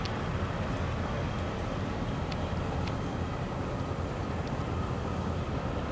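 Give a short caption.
Wind buffeting the microphone outdoors, a steady rushing rumble with a few faint clicks.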